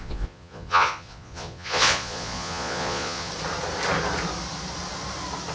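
Sliding glass door panel rolling along its track on freshly adjusted rollers: two short knocks about a half and one and a half seconds in, then a steady rolling hiss.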